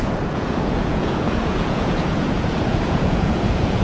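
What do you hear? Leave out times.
Surf breaking and washing up and back over a sandy beach in a steady wash, with wind buffeting the microphone in low rumbles.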